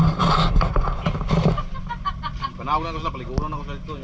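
Human voices making non-word sounds and loud breaths, in short bursts during the first two seconds. A shorter voiced sound follows about three seconds in, then a single sharp click.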